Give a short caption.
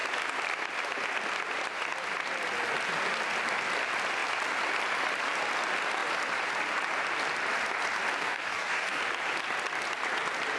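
Large audience applauding, a dense, steady clapping that starts suddenly and holds at an even level.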